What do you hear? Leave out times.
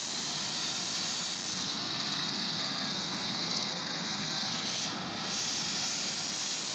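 Turbine helicopter running on the ground close by: a loud, steady rush of turbine and rotor noise.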